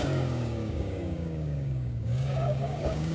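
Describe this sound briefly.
Jeep engine revving hard in two surges, climbing, dropping and climbing again, as it tries a rock ledge with its rear tires spinning. The front drive shaft is out, so only the rear wheels drive and they break loose.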